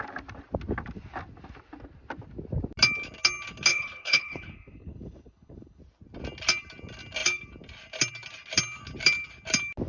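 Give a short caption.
Manual post driver pounding a steel T-post into the ground.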